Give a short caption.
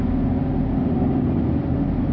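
Bentley Bentayga SUV engine working hard up a sand dune.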